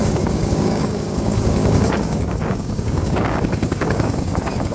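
Helicopter rotor and engine running steadily overhead as it flies off with a loaded water bucket slung beneath, mixed with wind buffeting the microphone.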